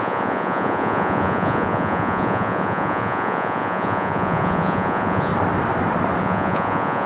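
Steady, distant rumble of a Boeing 777 airliner's jet engines as it comes in to land.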